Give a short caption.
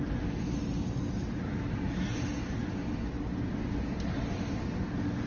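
Car driving on a highway: a steady low rumble of engine and tyres on the road.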